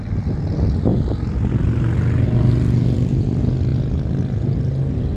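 Road traffic passing close by on a city street: a steady engine drone over road noise, swelling to its loudest about halfway through and easing off near the end.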